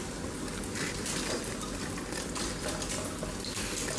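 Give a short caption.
Tap water running in a thin stream into a stainless-steel sink, with scattered small splashes and ticks as cats paw at the stream.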